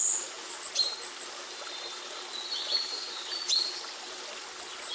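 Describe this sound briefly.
Small birds singing and calling again and again, with short high chirps and trills, over the steady faint hiss of a river flowing.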